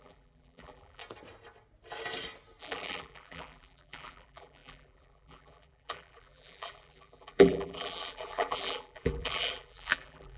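Metal hand tools scraping and clinking, in short irregular strokes, with a sharp knock about seven and a half seconds in and another about a second and a half later.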